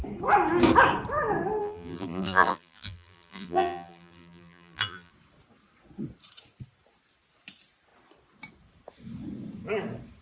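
A dog growling and barking for a couple of seconds near the start, with a shorter, quieter bout near the end. Between them come a few sharp clinks of teaspoons against glass tea cups.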